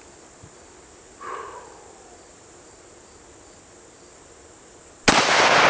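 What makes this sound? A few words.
shotgun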